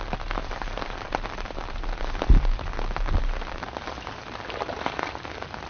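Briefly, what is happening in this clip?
Rain pattering steadily.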